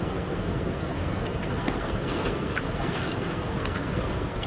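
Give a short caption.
Mountain stream water rushing steadily, a continuous even wash of sound, with a few faint clicks scattered over it.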